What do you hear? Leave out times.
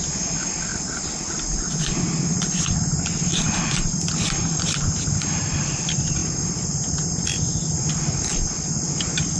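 Steady high-pitched drone of insects in dense undergrowth, with scattered sharp clicks and knocks close by.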